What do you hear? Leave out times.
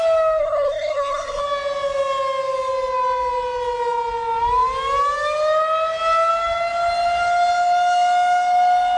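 Federal Signal 2001-130 rotating single-tone outdoor warning siren sounding a full attack signal.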